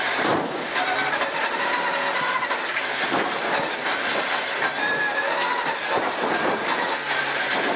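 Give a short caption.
Group H rally car engine running hard on a gravel stage, heard from inside the cabin, its pitch rising and falling with the throttle, over steady tyre and gravel noise with a few sharp knocks.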